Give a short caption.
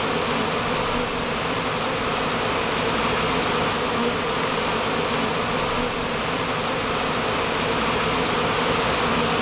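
Honey bees buzzing in a dense cloud around a hive box, a steady hum that grows slightly louder: a displaced colony whose bees are airborne and settling into the new box.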